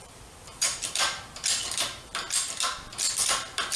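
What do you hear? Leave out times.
Hand-pumped 20-ton hydraulic bottle jack on a shop press, its pump handle stroked up and down in quick metallic clicks, in runs with a couple of short pauses, while the press drives a front wheel bearing into the wheel hub.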